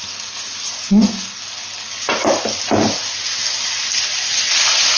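Olive oil sizzling steadily in a frying pan with batter-coated green beans, the sizzle growing louder near the end. A short low knock comes about a second in, and three sharp clicks of metal tongs follow around the middle.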